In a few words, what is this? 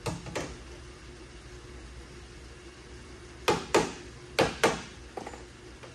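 hammer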